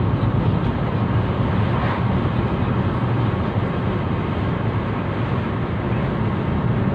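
Steady road noise inside a moving car: a low engine hum with tyre noise on asphalt, heard from the cabin.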